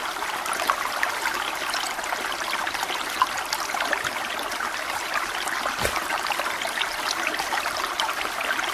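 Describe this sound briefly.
Steady running water: a small stream trickling, with many small splashes.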